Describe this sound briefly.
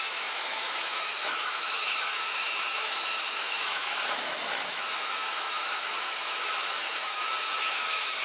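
Bandsaw running steadily at full speed: a loud hiss with one high, steady motor whine.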